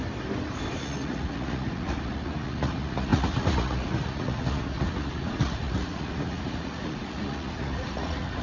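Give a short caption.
Steel wheels of a heritage passenger train running on curved track, heard from an open carriage window: a steady low rumble.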